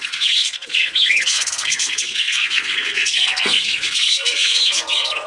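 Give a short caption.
Several female budgerigars chattering without a break: a busy stream of quick, high chirps and warbles.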